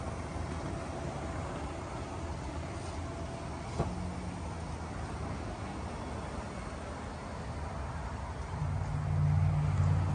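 Electric blower fan running steadily as it inflates a bounce house: a low hum that gets louder about eight and a half seconds in. A single sharp click comes about four seconds in.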